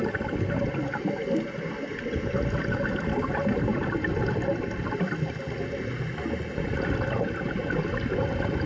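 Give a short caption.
Underwater sound of scuba divers breathing through their regulators: exhaled bubbles gurgling continuously, over a steady low hum.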